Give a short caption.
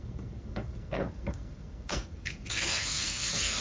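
A painted canvas on a board spinning on a turntable, faint and quiet, with scattered light clicks and rattles.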